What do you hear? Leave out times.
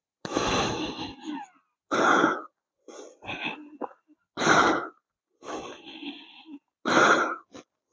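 A person breathing heavily close to the microphone.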